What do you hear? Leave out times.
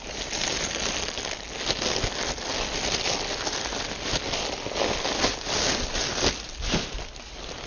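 Plastic packaging crinkling and crackling as it is handled and pulled off a roll of insulation fleece.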